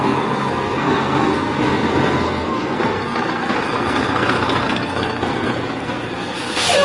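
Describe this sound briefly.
1999 Pierce Dash aerial ladder fire truck's diesel engine running as the truck pulls away.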